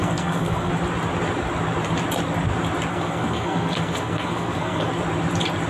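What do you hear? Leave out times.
Wet eating sounds: chewing and mouth noises from a meal of chicken adobo and rice, with scattered small clicks, over a steady low hum.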